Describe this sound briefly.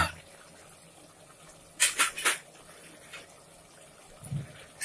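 A few short clinks and knocks of kitchen utensils against a metal cooking pot while spices are spooned into a curry.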